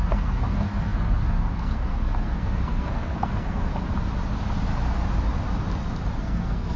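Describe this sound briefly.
Street traffic.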